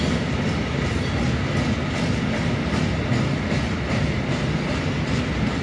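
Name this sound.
freight train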